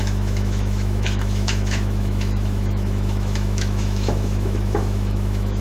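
Oracle cards being shuffled and handled on a table: a few faint, scattered ticks and soft swishes of card edges, over a steady low electrical hum.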